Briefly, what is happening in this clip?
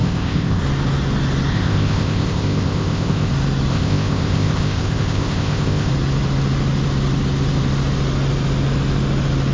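Robinson R44 Clipper helicopter in flight, heard from on board: a steady, unbroken drone of engine and rotors with a strong low hum.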